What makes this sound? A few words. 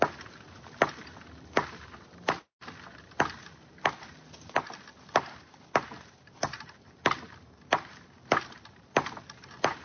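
machete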